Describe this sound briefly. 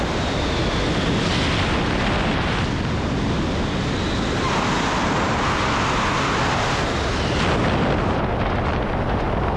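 Loud, steady wind noise buffeting a helmet-mounted camera microphone as a skydiver descends under an open parachute canopy, with faint whistling now and then.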